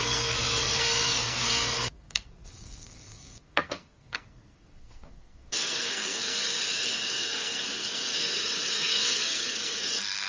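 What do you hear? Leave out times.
A series of short power-tool sounds on metal, with quieter gaps and clicks between them. First, and loudest, a lathe tool cuts a domed steel part.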